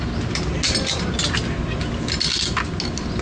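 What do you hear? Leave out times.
Metal zip-line hardware, carabiners and trolley, clinking and clicking irregularly as a harness is clipped onto the steel cable.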